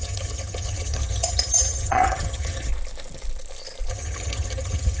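Tomato purée cooking in a pot with a faint, steady sizzle. Irregular dull low thumps run through it from about a second in, with a few light clicks and a short scrape about two seconds in.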